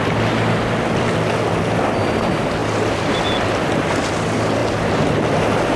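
A boat's engine running with a steady low drone over the wash of water and wind.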